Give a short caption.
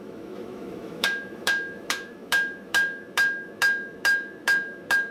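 Hammer blows on a glowing Damascus billet on the anvil, setting the forge weld that joins the stacked billets into one piece.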